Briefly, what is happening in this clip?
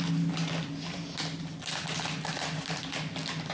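A plastic LEGO minifigure blind-bag pouch crinkling and crackling as it is handled, snipped with scissors and pulled open.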